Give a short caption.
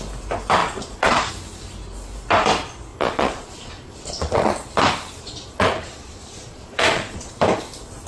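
Hockey stick blade striking a puck again and again: about two dozen sharp clacks at an uneven pace, some coming in quick pairs.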